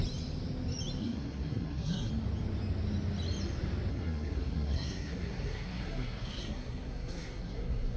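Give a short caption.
Birds chirping in short high calls over a steady low mechanical rumble.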